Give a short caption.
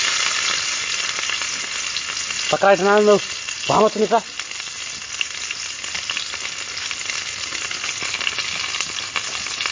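Sliced onions sizzling in hot oil in a pan over a wood fire, stirred with a metal spoon that clicks and scrapes against the pan.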